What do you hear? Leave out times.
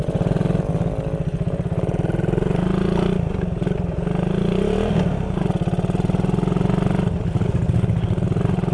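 Suzuki Raider 150 motorcycle, fitted with a 32mm carburettor, ridden slowly over rough gravel with a steady engine note.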